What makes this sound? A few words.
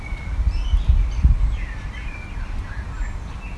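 bird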